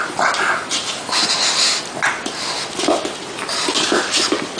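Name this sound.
dog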